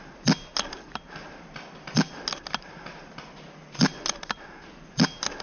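Paintball marker shots: four sharp, loud cracks one to two seconds apart, with fainter shots further off in between.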